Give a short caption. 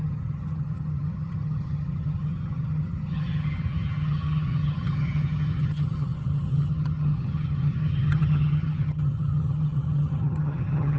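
Airbus A319 jet engines running at low thrust as the airliner taxis and turns, over a steady low rumble.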